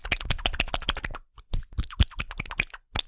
Floppy Jelly Goo Sounds.
dungeonsanddragons, slime, goo, slop, rpg, podcast, storytelling, fantasy, monster, dungeons, dnd, jelly, floppy, dragons, mush, gross